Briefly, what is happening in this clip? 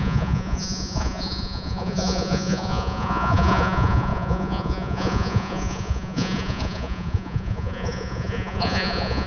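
Basketball bouncing on a hardwood gym court during live play, with a run of short knocks and players' voices calling out.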